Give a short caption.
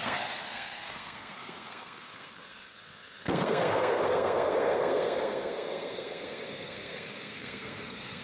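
Short hissing spurts.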